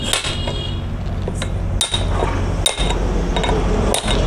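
Hammer striking steel: about five loud, sharp metallic blows, irregularly spaced, each with a short ring, plus a few lighter taps. The blows are driving apart an Eicher 11.12 truck's worn tie rod end on a wooden block.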